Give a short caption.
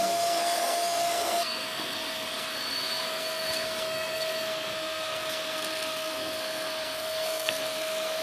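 Eureka Forbes Quick Clean DX 1200-watt canister vacuum cleaner running steadily, sucking through its hose and extension wand at a car's floor mat: a steady rushing hiss with a constant whining tone.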